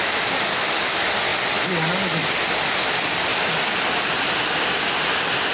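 Heavy rain pouring down, a steady even hiss with no let-up.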